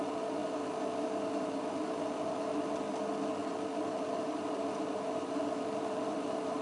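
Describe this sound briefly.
A steady hum of several fixed tones that does not change.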